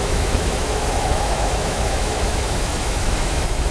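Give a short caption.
Great spotted woodpecker giving two short, sharp 'kik' calls.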